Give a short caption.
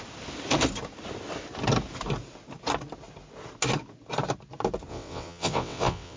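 Hard plastic dash cam housing and mirror-mount trim cover knocking, clicking and scraping as they are pushed and worked together by hand, fitting stiffly.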